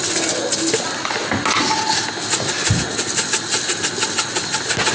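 Shaker of dried parsley flakes being shaken: a quick run of light rattling ticks, with a sharper tap about one and a half seconds in.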